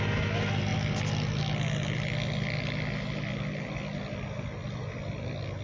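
An engine running steadily, its low hum slowly fading away, over a background hiss.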